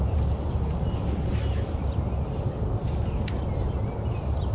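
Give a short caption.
Several birds chirping and singing in short, quick calls, over a steady low rumble.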